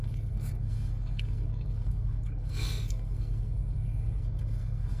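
Car engine idling with a steady low hum, heard from inside the cabin. A brief rustle comes about three seconds in.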